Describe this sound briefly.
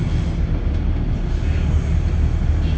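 Double-decker bus driving along, heard from the upper deck: a steady low rumble of engine and road noise.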